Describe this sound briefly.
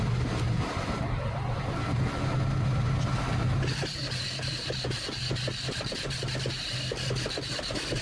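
A small pneumatic grinder sanding and grinding the freshly welded steel firewall.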